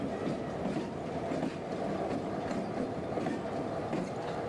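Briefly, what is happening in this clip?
BNSF diesel locomotives and freight cars passing close by: engines running, steel wheels clicking over the rail joints with some wheel squeal on the curve.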